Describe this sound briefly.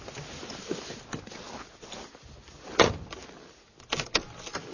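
Car engine running.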